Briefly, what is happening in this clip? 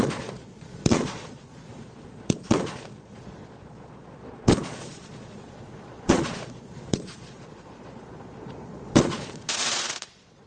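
Galaktika 25 consumer fireworks cake, a 25-shot 1.2-inch battery, firing shot after shot.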